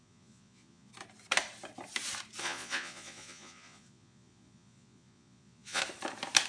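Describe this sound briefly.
Whole wheat flour being scooped out of a paper bag and tipped into a bowl.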